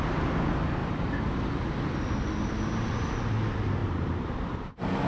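Busy city road traffic: cars and taxis running through a junction, a steady rush of engine and road noise, with a low engine hum swelling about three and a half seconds in.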